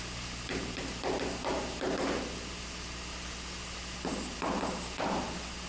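Chalk writing on a blackboard: sharp taps and short scrapes as figures are written. There is a quick run of taps in the first two seconds and a few more, the loudest, near the end.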